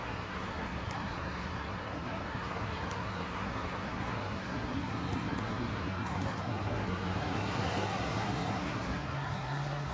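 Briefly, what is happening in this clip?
Steady rumble of distant traffic.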